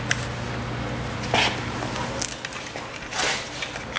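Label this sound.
brake parts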